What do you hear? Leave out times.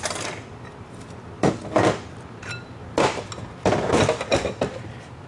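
Steel parts of a TH400 automatic transmission's forward clutch drum knocking and clinking on a metal bench as the drum is taken apart and its hub and clutch plates lifted out. Irregular short knocks.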